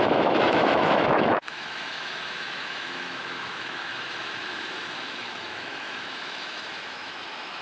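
Strong wind buffeting the microphone for about the first second and a half, cut off suddenly, followed by a steady, much quieter engine hum.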